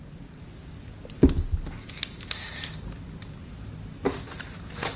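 Serrated bread knife sawing through a buttercream-covered sponge cake, with a sharp knock about one and a half seconds in and a second one a little past four seconds, and scratchy rasping strokes between.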